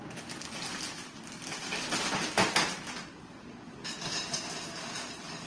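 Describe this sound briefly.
Ice cubes clattering into a large zip-top plastic bag.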